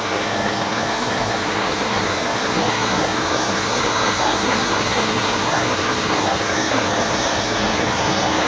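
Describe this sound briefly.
Steady rushing and splashing of falling water from a large public fountain, unchanging throughout.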